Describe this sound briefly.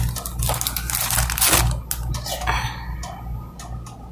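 Thin clear plastic bag crinkling and rustling in soft, irregular bursts as fresh herb sprigs are pulled out of it.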